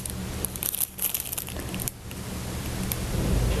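Clear plastic packaging sleeve crinkling as it is handled, in scattered, irregular crackles.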